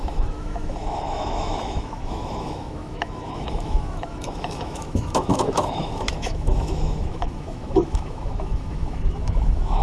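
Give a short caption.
Irregular knocks, clicks and clatter of rod-and-reel handling on a small aluminium fishing boat: a conventional reel cranked, and a rod pulled from its holder and worked against a hooked catfish.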